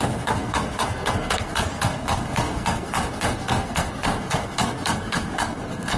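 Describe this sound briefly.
Kitchen knife slicing green and red chili peppers on a wooden cutting board.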